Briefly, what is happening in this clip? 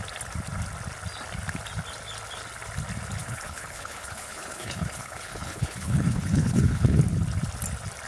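Egg curry with vegetables bubbling at the boil in a metal pot over a wood fire: a steady simmering gurgle with small pops.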